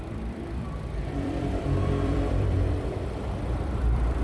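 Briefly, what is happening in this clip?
A Chevrolet Cruze's four-cylinder Ecotec petrol engine running, heard close up in the engine bay: a steady hum that grows gradually louder.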